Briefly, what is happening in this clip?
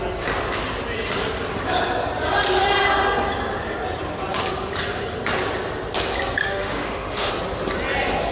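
Badminton rackets striking a shuttlecock during a doubles rally: sharp, short hits at irregular intervals, over background voices.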